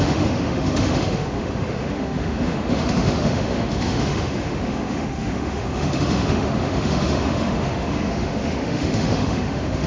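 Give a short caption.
Loaded freight flatcars rolling past close by: a steady rumble of steel wheels on rail.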